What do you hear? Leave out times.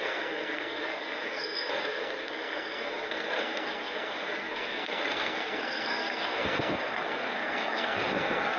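Steady rolling and wind noise of a bicycle ride picked up by an action camera.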